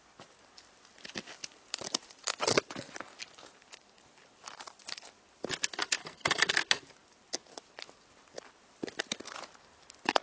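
Baguette crushed under Buffalo boots on gritty pavement: the crust crunches and crackles in three bursts, about one and a half, five and a half and nine and a half seconds in.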